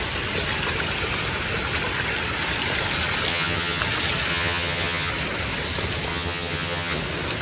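Heavy rain falling, a steady even rush of water noise.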